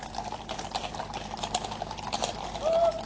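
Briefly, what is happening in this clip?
Hooves of a troop of cavalry horses clip-clopping on the road, a dense continuous patter of many hoof strikes.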